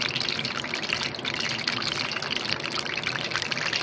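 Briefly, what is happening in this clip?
Kadayıf rolls frying in hot oil in a pan over a wood fire, sizzling steadily with a dense fine crackle.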